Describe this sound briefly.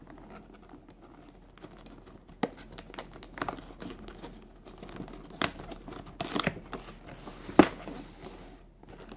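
A cardboard doll box with a clear plastic window being handled and opened by hand: irregular crinkling, tapping and short tearing sounds of the cardboard, tape and plastic packaging.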